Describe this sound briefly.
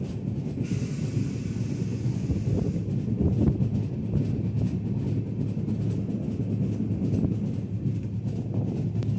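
Indian Railways express train with red LHB coaches rolling slowly out of a station, heard from aboard: a steady low rumble of wheels on rails with clicks over rail joints and points.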